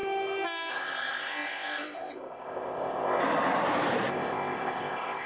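CrossCountry Class 220 Voyager diesel unit sounding its two-tone horn in a long blast that stops about two and a half seconds in, followed by the loud rush of the train passing through the station at speed.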